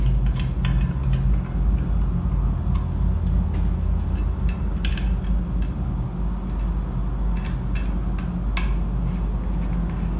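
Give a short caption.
Small screwdriver driving screws into a laptop drive's metal mounting bracket: scattered light metallic ticks and clicks.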